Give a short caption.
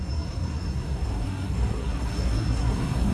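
FS E.656 electric locomotive passing close alongside: a low rumble of wheels and running gear with a steady hum, growing louder as it draws level.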